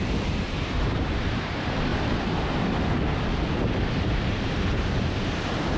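Wind noise on the microphone over the steady wash of rough ocean surf breaking and churning into whitewater.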